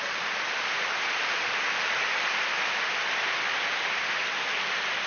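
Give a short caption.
A large audience applauding.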